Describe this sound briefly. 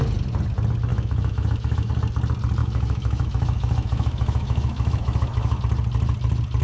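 Vintage motorcycle engine running close by as it is ridden, its fast pulse rising and easing with the throttle.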